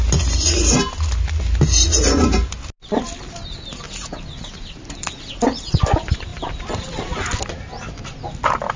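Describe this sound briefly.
Oil sizzling in a wok as a spatula stirs the frying.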